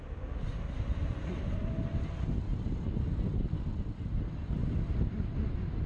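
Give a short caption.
Wind buffeting the camera microphone as a mountain bike speeds downhill on asphalt: a loud, steady low rush of wind noise.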